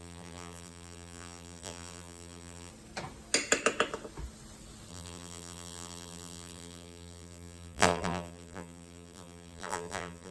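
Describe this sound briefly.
Wooden spatula stirring and knocking against a sauté pan of chicken, mushrooms and zucchini over a faint sizzle as the cornstarch sauce thickens.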